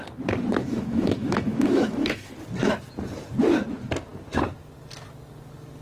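Sharp slaps and snaps of a martial artist performing a kung fu form: about fifteen quick strikes in the first four and a half seconds. Then only a faint steady hum.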